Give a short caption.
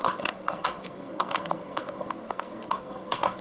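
Irregular sharp clicks and taps of a small screwdriver working the screws of a painted sheet-metal case, with knocks as the case is turned over in the hand.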